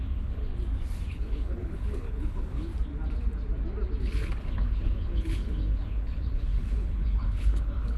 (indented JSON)
{
  "title": "Yangpu Park, Shanghai - Sitting in the square",
  "date": "2013-11-26 12:04:00",
  "description": "Sitting in the square, A group of people who are eating and playing cards, Binaural recording, Zoom H6+ Soundman OKM II",
  "latitude": "31.28",
  "longitude": "121.53",
  "altitude": "3",
  "timezone": "Asia/Shanghai"
}